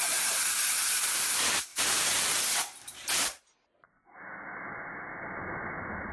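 Compressed air hissing from an air-hose blow gun in three blasts: a long one, a second after a brief break, and a short puff about three and a half seconds in. After a moment of near silence comes a dull, muffled steady rumble, the slowed-down sound of the slow-motion replay.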